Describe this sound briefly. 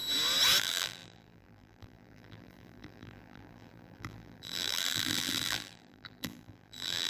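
Power drill motor whirring in three short bursts, its pitch rising and falling as it spins up and down.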